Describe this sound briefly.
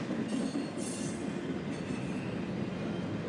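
Double-stack container train's well cars rolling steadily past, the continuous rumble of steel wheels on rail, with a few brief high squeaks from the wheels.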